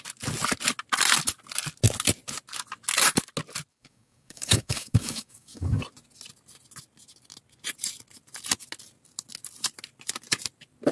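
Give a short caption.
Hand-packing a parcel: bubble wrap and plastic crinkling, packing tape pulled off and torn, and a cardboard box handled and pressed down, in irregular long tearing stretches with a few sharp taps.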